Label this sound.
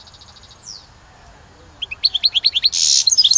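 songbird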